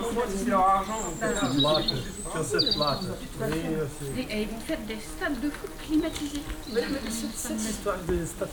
trail leading east from Porto da Cruz - the French
(binaural) a group of French hikers taking a break on the trail